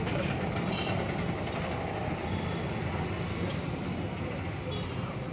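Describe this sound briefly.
Steady low rumble of street noise with indistinct voices in the background.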